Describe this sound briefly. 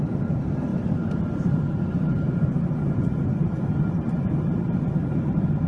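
Jet airliner cabin noise in flight: a steady low rush of engines and airflow, with faint steady whining tones above it.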